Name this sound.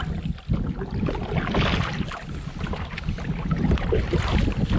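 canoe paddle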